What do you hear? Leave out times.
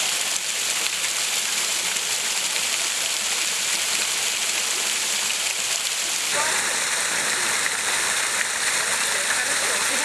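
Fountain water streaming over a bronze head sculpture and splashing into its basin: a steady rushing hiss.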